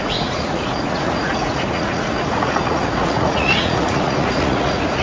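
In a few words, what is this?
bird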